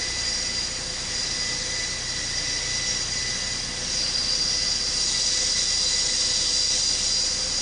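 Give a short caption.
Airbus A400M's four Europrop TP400-D6 turboprop engines running on the ground with propellers turning, a loud steady high-pitched turbine whine over a lower drone.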